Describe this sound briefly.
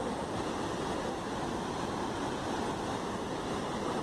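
Steady rushing of heavy water from a waterfall and the swollen river below it, an even, unbroken noise.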